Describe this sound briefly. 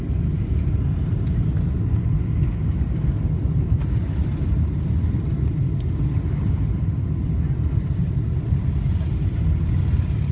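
Cabin noise of a Boeing 747-400 on takeoff, heard from a window seat over the wing: its four engines at takeoff thrust over a steady, loud rumble as the jet accelerates down the runway and lifts off. The sound holds at one level, with a little more hiss in the later part.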